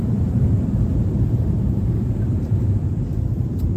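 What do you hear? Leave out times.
Airliner cabin noise from a window seat: a steady, loud low roar of the jet engines and airflow.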